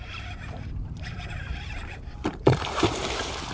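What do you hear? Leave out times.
A large bowfin striking a topwater frog lure.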